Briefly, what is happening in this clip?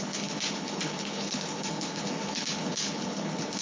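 Oil crackling and spitting in a hot black steel pan on an electric hob.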